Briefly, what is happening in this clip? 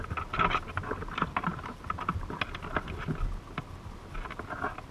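A dense run of sharp underwater clicks and crackles, heard through a GoPro's waterproof housing inside a crab trap.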